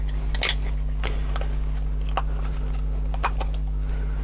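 Rubber RC car tyres being stretched onto plastic wheel rims by hand, giving a few scattered clicks as the parts are handled, over a steady low hum.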